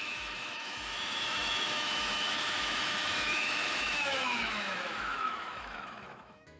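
Prestige Endura 1000W food processor motor running at full speed, its blade chopping onion and tomato with a steady high whine. About three and a half seconds in it is switched off and the whine falls away as the motor spins down.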